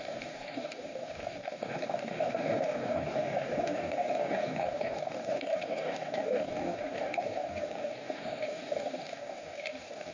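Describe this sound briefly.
Underwater sound heard through a camera housing.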